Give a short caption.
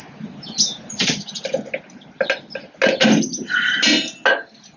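Irregular metallic clinks, scrapes and rattles as steel brake shoes and their return springs are worked into place by hand on a 1955 Fordson Major tractor's brake backplate.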